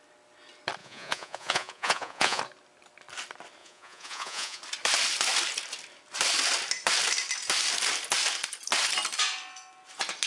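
Hammer smashing a Compaq Presario F500 laptop's plastic case and parts against a concrete floor: a run of loud cracking, crunching blows with short pauses between them, and a brief ringing tone near the end.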